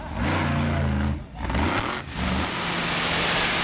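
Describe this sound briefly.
Competition pulling tractors at full throttle.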